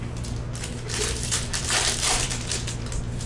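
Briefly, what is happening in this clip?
Foil trading-card pack wrappers crinkling and tearing as packs are opened, in several short bursts, with cards rustling in the hands.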